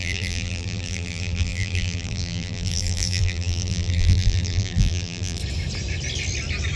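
Insects chirping steadily and densely, high in pitch, with a low rumble underneath.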